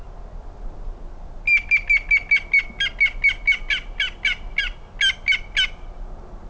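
A bird in a tree calling in a fast series of about twenty short, sharp, harsh notes, some five a second, starting about one and a half seconds in and lasting about four seconds.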